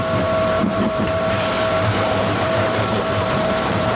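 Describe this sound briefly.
Power washer running with a steady whine while its wand blasts a jet of water against a car's wheels and body panels.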